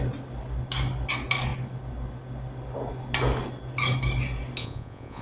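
A metal spoon scraping and clinking against a stainless-steel frying pan as tomato chutney is spooned out of it, a string of short sharp clinks and scrapes. A steady low hum runs underneath.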